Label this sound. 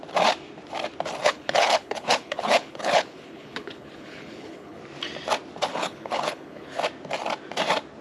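scraping tool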